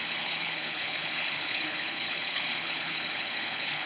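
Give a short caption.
Krones tray loader and shrink wrapper running, packing cans into six-pack trays: a steady din of chain conveyors and drives with a steady high whine throughout.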